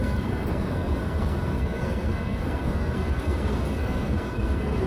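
Loaded gravel hopper cars of a Union Pacific freight train rolling past, a steady rumble of wheels on rails with a few faint steady high tones above it.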